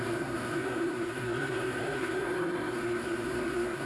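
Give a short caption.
Electric motor and propeller of an RC flying wing running at steady cruise throttle, heard from on board: a steady whine that rises and falls slightly in pitch now and then.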